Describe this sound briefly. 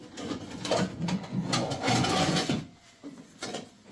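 A portable electric heater is handled and dragged across a carpeted floor, with scraping and rustling.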